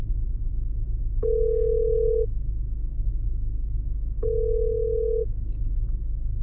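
Telephone ringback tone heard through a smartphone's speaker, the call ringing and not yet answered. It is a steady single tone about a second long, sounding twice three seconds apart, over a low steady rumble.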